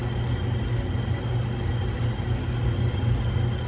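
Steady low hum with a couple of faint, thin high tones above it: the background noise of a small room.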